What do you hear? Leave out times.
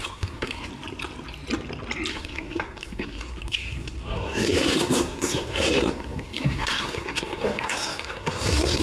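Eating sounds from several people: slurping spoonfuls of chicken broth, chewing boiled chicken and kimchi, and spoons and chopsticks clicking against ceramic bowls, in scattered bursts.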